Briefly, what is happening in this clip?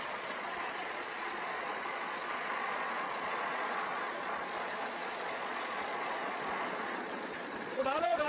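Truck-mounted borewell drilling rig blowing water and mud up out of the borehole: a loud, steady, high-pitched rush of air and spray over the rig's running engine.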